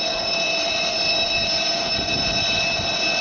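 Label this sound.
train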